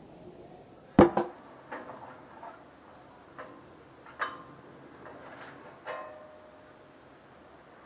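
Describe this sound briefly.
Hands working on the metal frame and parts of an old bandsaw.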